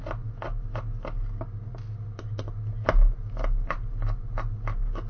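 Small screwdriver clicking steadily as tiny screws are worked out of a handheld radio's circuit board, about three clicks a second, with one louder click about three seconds in. A steady low hum runs underneath.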